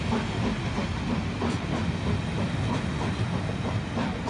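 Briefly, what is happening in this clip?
Steam-hauled passenger train's coaches rolling on the rails as the train pulls away: a steady rumble with irregular clicks of wheels running over the track.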